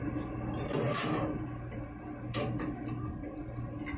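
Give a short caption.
Wire spider strainer knocking and scraping against a metal pot while boiled cabbage is scooped out of the water.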